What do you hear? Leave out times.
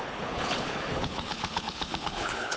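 Airsoft guns firing repeated full-auto bursts of rapid, evenly spaced shots.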